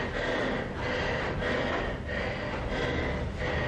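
A man's heavy, rhythmic breathing, panting hard as he recovers between sets of burpees.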